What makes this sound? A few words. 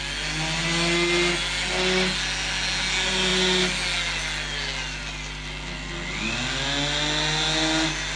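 rotary tool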